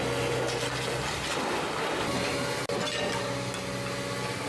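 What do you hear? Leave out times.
JCB tracked excavator's diesel engine running as its hydraulic demolition grab tears into a brick house's roof.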